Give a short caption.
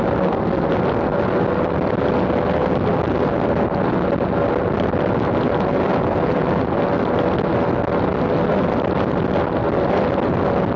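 Twin Mercury OptiMax 300XS two-stroke V6 outboards running steadily at high speed, around 110 km/h, with a constant engine tone over the rush of wind and spray.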